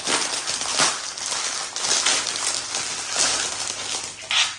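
Clear plastic bag holding packets of diamond painting drills crinkling and rustling as it is handled, with a few sharper crackles.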